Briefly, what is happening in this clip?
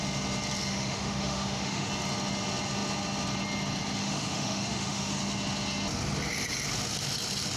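Diesel engine and machinery of a Sumitomo HA90C asphalt paver running steadily while it lays asphalt, with a steady hum.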